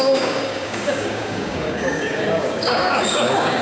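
Racketball play on a squash court: a ball thud about a second in, short high squeaks of shoes on the wooden floor, and voices, all echoing in the enclosed court.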